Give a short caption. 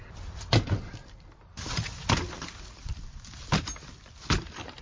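Repeated knocks, thunks, scrapes and wood breaking from hand work on an overgrown boat trailer, with branches and debris being pulled away from its frame.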